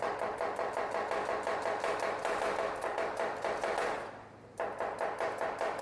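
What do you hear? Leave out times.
Chef's knife chopping a red onion on a plastic cutting board.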